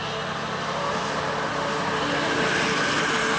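A car engine running steadily with a low rumble, with people talking in the background.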